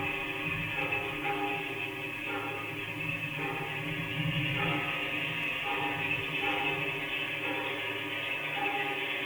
Sabaldauskai, Lithuania, an empty tank
big empty metallic tank found in the meadow...the metal catches distant dog's bark